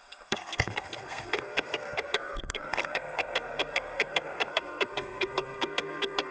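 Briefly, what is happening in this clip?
Metal lathe taking a facing cut on a cast plummer block base.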